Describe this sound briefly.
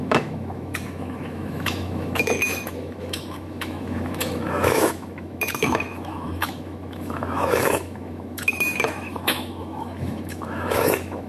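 Close-up eating sounds of a man eating by hand: chewing and mouth smacks, with occasional clinks against a ceramic plate, over a steady low hum.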